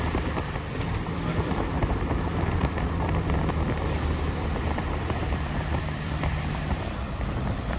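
Steady road and wind noise from a moving car, with a low, even hum from the car underneath it.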